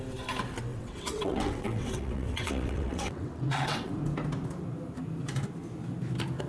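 Irregular metal clinks and knocks as a Honda CG125's spoked front wheel is handled and fitted between the front forks, with the sharpest knock about three and a half seconds in.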